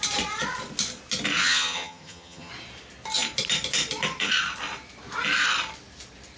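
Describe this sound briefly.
Clinks of dishes and utensils.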